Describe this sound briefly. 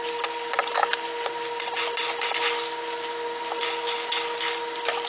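Steel 608 skateboard bearings rolling and clattering on a wooden workbench: irregular clicks and knocks, some in quick clusters, over a steady faint hum.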